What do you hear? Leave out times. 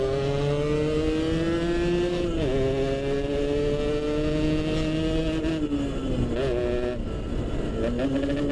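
Yamaha RX-King 135 cc single-cylinder two-stroke motorcycle under way, heard from the saddle. The engine's pitch climbs as it revs up through the gears and drops at each gear change or when the throttle closes, several times over.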